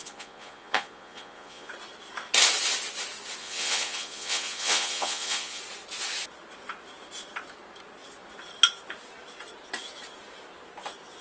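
Plastic cling film crinkling as it is peeled off a ball of dough, starting about two seconds in and lasting about four seconds. Scattered light clicks and taps before and after.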